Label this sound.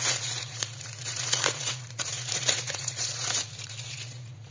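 plastic bag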